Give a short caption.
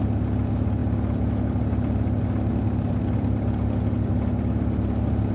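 Caterpillar C13 diesel engine of an MCI D4500CL coach, heard on board, running at a steady pitch.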